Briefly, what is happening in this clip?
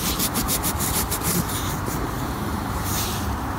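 A dirt-covered Indian Head cent rubbed back and forth on the denim of a pair of jeans to clean its date.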